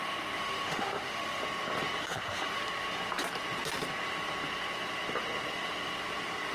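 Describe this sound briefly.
Steady whirring hum of a small bench fan with a fixed whine, under light clicks and taps from handling an e-bike controller circuit board and soldering tool.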